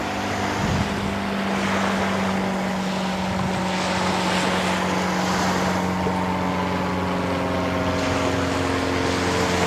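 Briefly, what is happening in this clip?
Cessna 150 light aircraft flying overhead.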